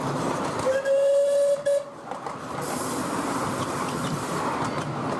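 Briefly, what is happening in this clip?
Steady running of miniature-railway carriages behind a 10¼-inch-gauge steam locomotive modelled on rebuilt Merchant Navy 4-6-2 No. 35004 'Cunard White Star', wheels rolling over the track.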